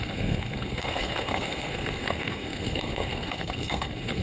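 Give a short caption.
Mountain bike clattering and rattling down a rocky trail, with many sharp knocks of tyres and frame over loose stones.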